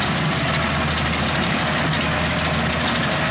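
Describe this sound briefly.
Kubota DC70 combine harvester running steadily as it cuts and threshes rice: a continuous low diesel engine drone with machinery noise over it.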